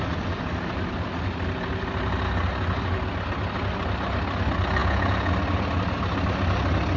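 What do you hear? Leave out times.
Scania tractor unit's diesel engine running at low revs as the truck drives slowly past, through a side-exit exhaust pipe.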